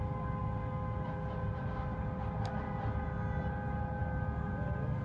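Vehicle horn sounding in one long, unbroken blast, a steady chord of tones, over a low rumble.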